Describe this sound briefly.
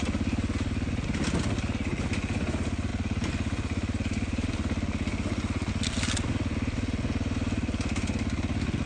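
Dirt bike engine running at a low, steady speed as the bike rolls down a snowy, rocky trail, heard from the bike itself.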